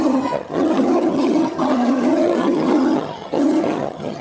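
Siberian tigers growling as they fight, in a string of loud, rough growls with short breaks between them.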